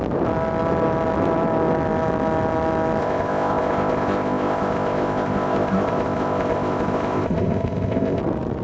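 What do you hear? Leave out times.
Superkart's 250 cc two-stroke engine racing flat out, heard from on board.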